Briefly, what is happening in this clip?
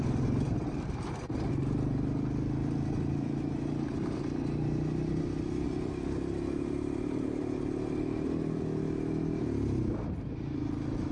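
Quad bike's engine running while under way.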